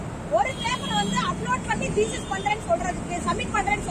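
A person talking, with a steady low rumble of background noise behind.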